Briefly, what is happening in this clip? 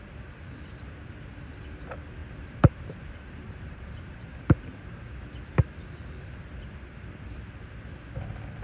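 A basketball bouncing on a hard outdoor court.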